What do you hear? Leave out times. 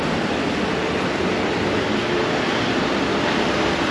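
Street traffic on the road alongside, a steady rush of passing vehicles.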